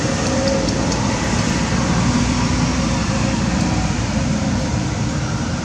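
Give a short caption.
Steady outdoor rumble of vehicle traffic, with indistinct background voices.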